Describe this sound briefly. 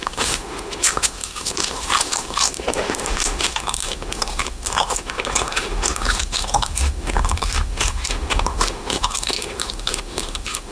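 A woman chewing bubblegum close up.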